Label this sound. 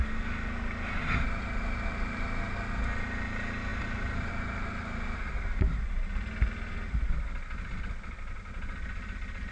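ATV engine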